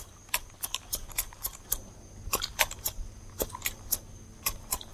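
Irregular sharp clicking, several clicks a second, over a faint low hum.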